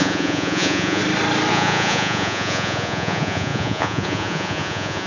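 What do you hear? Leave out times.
Small motor scooter running steadily as it is ridden.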